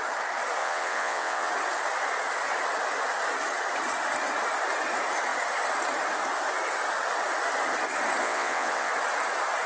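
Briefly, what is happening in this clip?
Steady rain falling on leaves and grass, an even, unbroken hiss, with a constant high-pitched hiss running over it.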